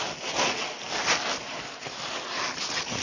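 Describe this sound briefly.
Wheat grain poured from a crinkling plastic sack into a steel hopper: the sack rustles and crackles over the hiss of grain sliding in, in uneven surges.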